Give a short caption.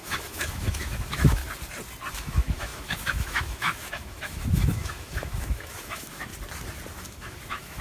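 A corgi panting and scuffling as it plays.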